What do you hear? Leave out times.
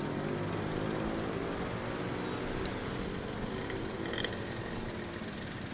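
Motorcycle engines idling and running at low speed in a dense pack of slow-moving motorcycles: a steady low hum.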